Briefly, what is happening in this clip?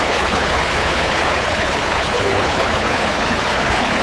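Shallow, rocky river rushing over stones and riffles: a steady, even rush of water.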